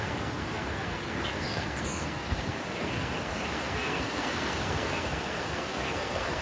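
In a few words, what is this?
ambience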